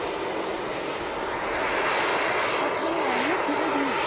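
Radio-controlled model aircraft flying overhead: a steady rushing engine noise that dips a little and swells again about halfway through.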